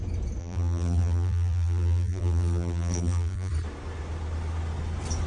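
Cabin noise of a moving minibus: engine and road noise as a steady low drone, with a few faint rattles.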